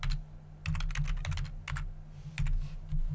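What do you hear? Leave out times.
Typing on a computer keyboard.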